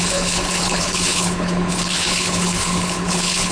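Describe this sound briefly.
A spoon stirring crisp fried papad pieces and chopped vegetables in a stainless steel bowl.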